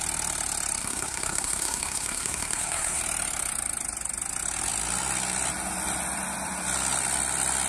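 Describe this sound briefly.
Diesel engines of a Mahindra Arjun 555 DI tractor and a JCB 3DX backhoe running hard under load as the backhoe pushes the tractor's mud-stuck loaded trolley.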